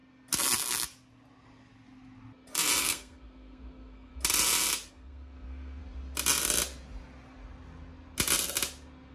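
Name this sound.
welder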